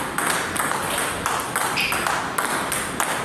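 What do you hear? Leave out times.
Table tennis balls struck by rubber rackets and bouncing on the table in a fast, steady run of sharp clicks: a multi-ball drill in which the player hits the fed balls back with plain forehand and backhand meet strokes.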